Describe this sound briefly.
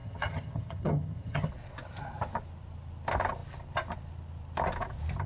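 Hydraulic floor jack being pumped by hand to raise a car's transmission.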